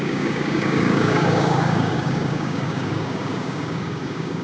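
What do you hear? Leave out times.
Road traffic: a steady rumble from vehicles.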